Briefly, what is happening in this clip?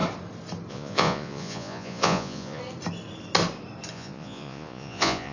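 Butcher's cleaver chopping through a rack of goat ribs on a wooden block, cutting it into rib chops.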